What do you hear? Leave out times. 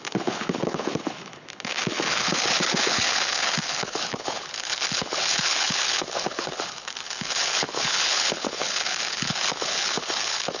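Ground-launched fireworks going off: a steady hiss of rising comets and fountains with many sharp bangs and crackling bursts.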